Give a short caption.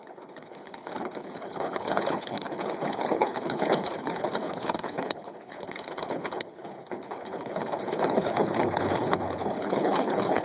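Heavy storm rain beating down on the glass and surroundings, a dense steady hiss.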